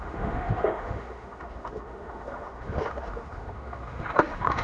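Wind on the microphone and small sea waves washing against shoreline rocks, with a few short knocks and clicks, the loudest close together near the end.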